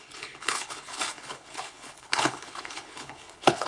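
Crinkling plastic packaging around a pack of velveteen hangers being handled, in irregular bursts of crackling.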